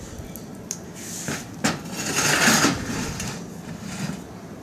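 A few knocks, then a scraping noise lasting about a second, as a square floor tile is set and slid across the rim of a metal drum charcoal burner to cover the fire.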